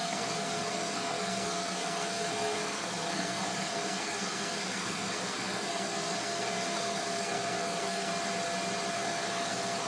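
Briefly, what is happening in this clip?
Ridgid wet/dry shop vacuum running steadily, its hose worked over a dog's coat.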